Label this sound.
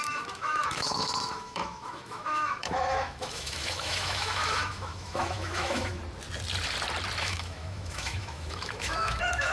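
chickens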